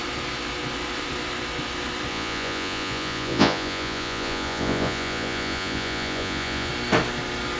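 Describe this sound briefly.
Gluwphy 20 W laser cutter running a cut, its air-assist pump and fan giving a steady mechanical hum.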